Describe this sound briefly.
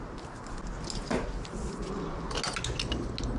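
A float switch and its wire being handled.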